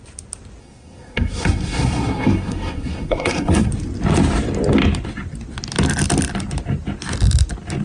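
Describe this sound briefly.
Hard plastic parts of a NECA Last Ronin action figure being handled and fitted, making small irregular clicks and scrapes.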